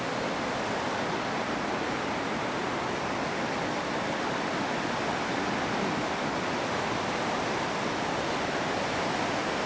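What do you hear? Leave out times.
Steady rushing of water, an even hiss that neither rises nor falls.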